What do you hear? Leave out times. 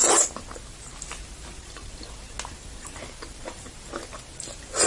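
Close-miked eating sounds of egusi soup and fufu eaten by hand.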